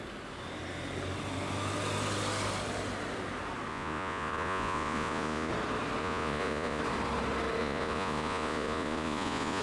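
City street traffic: cars and a motorcycle passing, with a city bus's engine hum growing louder as it draws up close near the end.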